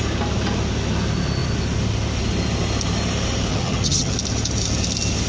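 Van engine idling steadily while stationary, heard from inside the cab as a constant low hum.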